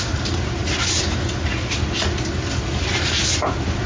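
Cardstock journaling cards being handled and laid down on a cutting mat: soft paper swishes about once a second, with a sharp tap about three and a half seconds in.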